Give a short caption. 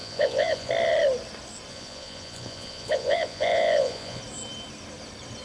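Spotted dove cooing.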